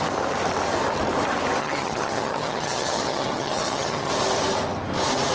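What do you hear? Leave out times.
Loose sail cloth of a headsail rustling and flapping in the breeze as it is hoisted, with a continuous rush of wind noise.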